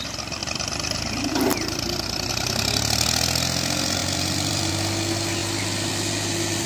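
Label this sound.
tractor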